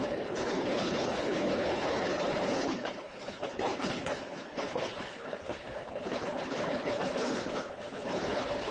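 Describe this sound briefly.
Supervia Série 500 electric commuter train running at speed, heard from an open window of the car. It makes a steady loud rumble with a constant hum and repeated clicks of the wheels over the rails.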